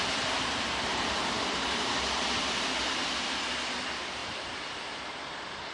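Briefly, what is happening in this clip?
Tokyu Meguro Line electric commuter train running along the track and moving away.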